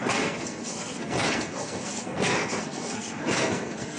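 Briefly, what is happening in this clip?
Large open-die forging press working a hot steel cylinder: a steady machine hum.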